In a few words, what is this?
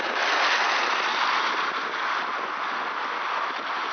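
road traffic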